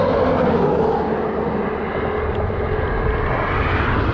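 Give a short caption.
Highway traffic going past a bicycle on a road shoulder: several vehicles swell up and fade away one after another, over continuous road and wind noise.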